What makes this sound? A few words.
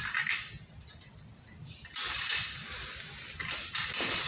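palm fronds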